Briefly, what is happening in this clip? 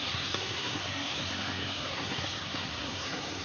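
Chai poured into a flame-heated clay kulhad sizzling and boiling over into a steel bowl.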